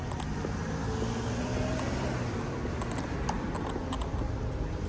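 Steady noise of road traffic and cars in an outdoor car park, with a few light clicks in the second half.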